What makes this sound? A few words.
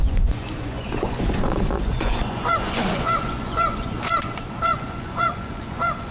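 goose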